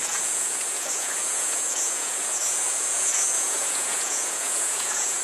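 Chorus of insects: a steady high-pitched buzz that swells slightly about every three-quarters of a second.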